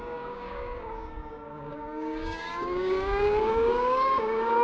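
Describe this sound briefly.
Formula 1 car's V8 engine running at high revs on track, a high whining note that steps down briefly at each upshift.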